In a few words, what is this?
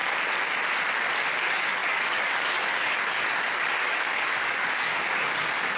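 audience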